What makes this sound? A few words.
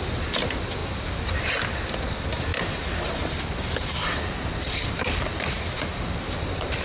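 insects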